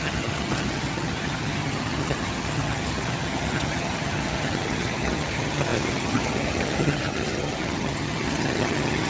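Shallow mountain stream rushing over loose stones as a steady hiss, with a few low thumps, the strongest about six and a half seconds in.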